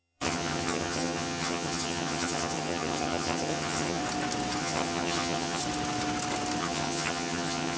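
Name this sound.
conveyor machinery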